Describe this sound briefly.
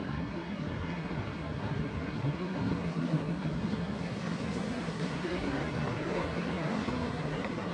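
Diesel locomotives running with a steady low rumble and hum, typical of the standing BNSF stack train's engines idling while it holds for a passing train.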